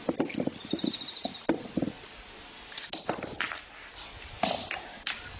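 Capuchin monkey pounding a nut on a wooden log with a hand-held stone: a run of sharp, irregular knocks of stone on wood, with a quick cluster about half a second in and single louder strikes about one and a half and four and a half seconds in. A bird gives a brief warbling call about half a second in.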